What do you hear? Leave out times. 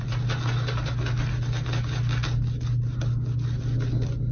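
Semogue 2000 boar-bristle shaving brush working lather on the face.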